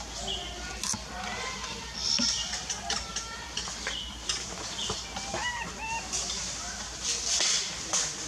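Short chirping animal calls that bend in pitch, scattered among several sharp clicks; the loudest click comes about seven and a half seconds in, with another just after.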